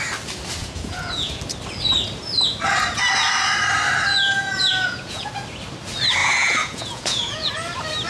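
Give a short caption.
Chickens clucking and a rooster crowing. Short high calls come all through, with a few longer, fuller calls.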